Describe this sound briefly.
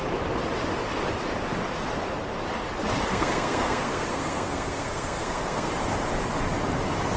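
Ocean surf washing onto a beach: a steady rushing noise that swells and eases gently.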